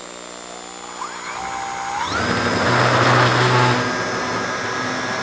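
RC model airplane's motor and propeller throttling up for takeoff: a whine that starts rising in pitch about a second in, jumps higher a little after two seconds and then holds steady, with a rush of air noise that is loudest around three to four seconds in.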